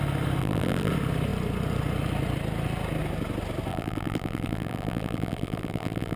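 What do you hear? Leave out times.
Honda CRF250X dirt bike's four-stroke single-cylinder engine under way, revving up and down as the throttle is worked.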